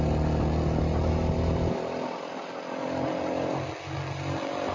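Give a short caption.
Small motorcycle engine running under way, heard from the rider's seat.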